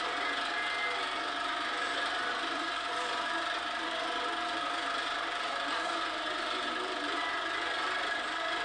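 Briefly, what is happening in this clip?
Steady machine hum with several steady tones, unchanging in level.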